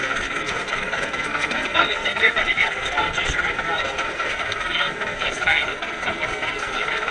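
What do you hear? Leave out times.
Vintage John Deere tractor engine running steadily under way, heard from the operator's seat.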